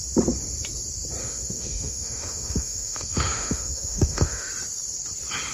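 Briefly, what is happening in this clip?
Steady high-pitched chirring of insects, with a few soft knocks scattered through it.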